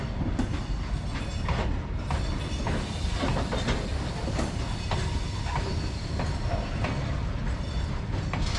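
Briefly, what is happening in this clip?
Freight train's covered wagons rolling past close by: a steady heavy rumble of steel wheels on rail with repeated clatter over rail joints.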